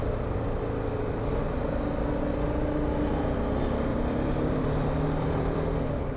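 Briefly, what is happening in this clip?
BMW G310 GS single-cylinder motorcycle engine running while riding in city traffic, its note rising and falling a little with speed, under steady wind noise on the microphone.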